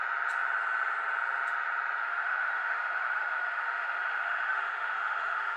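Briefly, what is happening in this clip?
Steady high whine of the electric drive motors and gearing of an RC model CAT 297D2 compact track loader as it drives off a tilt-deck trailer.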